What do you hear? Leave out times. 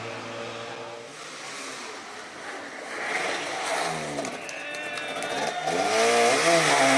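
Trabant P60 rally car's two-stroke two-cylinder engine revving hard under acceleration.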